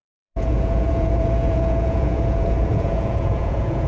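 Loud, steady low rumble of moving vehicles with a steady hum over it, cutting in abruptly about half a second in.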